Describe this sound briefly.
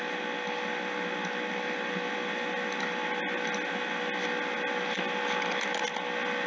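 Steady electrical hum and hiss from the recording setup, with a few sharp clicks.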